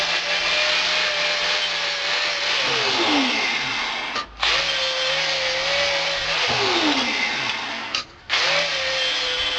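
Electric power tool motor running with a steady whine and a loud hiss. Twice it winds down with a falling pitch, breaks off abruptly and starts up again.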